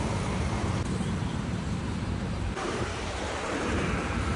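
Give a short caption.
Road traffic on a city street.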